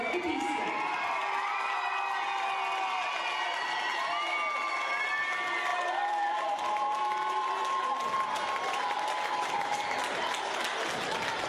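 A crowd of young voices cheering, with many long, high-pitched shouts held and overlapping one another throughout.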